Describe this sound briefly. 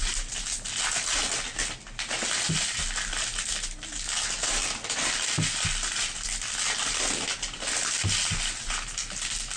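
Plastic and foil wrappers crinkling and rustling as trading-card packs are handled and opened.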